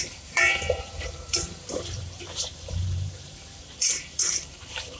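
A spatula stirring and scraping chopped onions, tomatoes and whole spices in a large aluminium pot, with a few sharp knocks against the pot. The first knock, about half a second in, leaves the pot ringing briefly.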